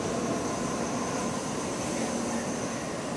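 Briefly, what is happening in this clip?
N700-series Shinkansen pulling out of the platform: the electric traction motors' whine rises steadily in pitch as the train accelerates, over the rumble and hiss of the wheels on the rails.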